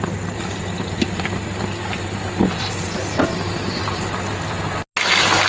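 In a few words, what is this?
frying food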